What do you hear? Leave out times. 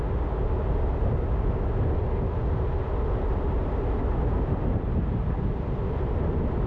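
Steady wind rush and low rumble on a ship's open deck at sea, with a constant hum from the ship running underneath.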